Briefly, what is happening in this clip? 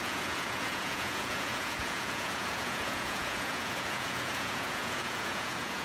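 Steady rain falling, an even hiss with no pauses or letups.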